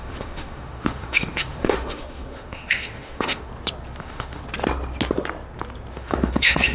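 Tennis rally on a hard court: irregular sharp knocks of racket strikes and ball bounces, mixed with players' footsteps and a few short high squeaks.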